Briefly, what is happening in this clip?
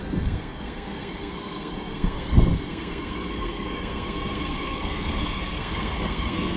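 Z 50000 "Francilien" (NAT) electric multiple unit pulling out.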